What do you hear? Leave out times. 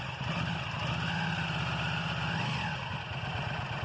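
Home-built 75-degree V-twin motorcycle engine with carburettors and points ignition, just started.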